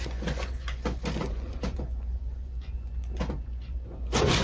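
Y-strap spinal decompression: faint rustles and light clicks as the strap is tensioned, then about four seconds in a sudden loud crack as the strap is tugged and the spinal joints release.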